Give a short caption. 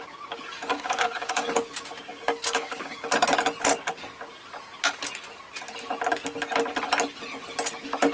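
Metal parts of a Hi-Lift jack's mechanism being handled and fitted with hand tools: irregular light metallic clicks and taps, over a faint steady hum.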